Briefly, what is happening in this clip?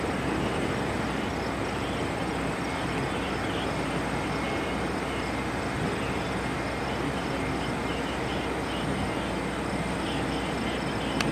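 Jet airliner passing.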